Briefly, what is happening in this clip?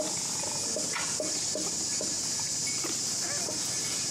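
Steady high-pitched insect drone.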